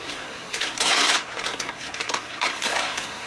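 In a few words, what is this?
handling noise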